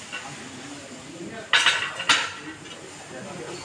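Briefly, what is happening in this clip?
Sharp metallic taps of a hammer on steel plate.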